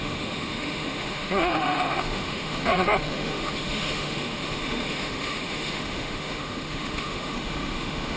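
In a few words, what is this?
white water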